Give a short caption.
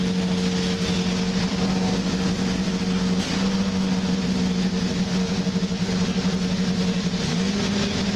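An engine running steadily at one low pitch over a wash of background noise, with a few brief dips and small shifts in pitch.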